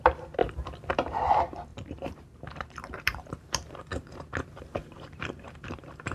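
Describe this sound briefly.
A person eating close to a clip-on microphone: chewing and biting, with many small clicks and crunches.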